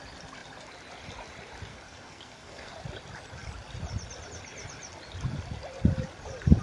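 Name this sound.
river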